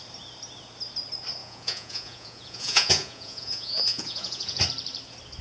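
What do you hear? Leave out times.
Small birds chirping and twittering in a high, busy chorus, with a few sharp metal knocks and clanks from a steel barrel cooker being handled and its barrel set in place.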